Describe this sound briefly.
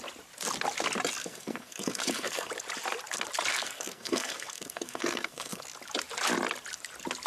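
Water lapping and sloshing against a kayak hull, with irregular small knocks and splashes.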